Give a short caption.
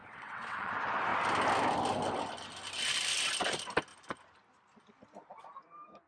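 Chickens clucking, with scattered sharp knocks.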